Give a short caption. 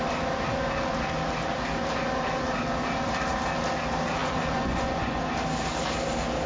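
Electric portable drum concrete mixer running with a steady hum while concrete turns in the drum.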